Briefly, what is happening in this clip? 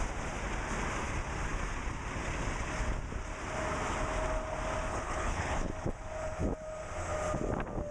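Strong wind buffeting the microphone over highway traffic noise.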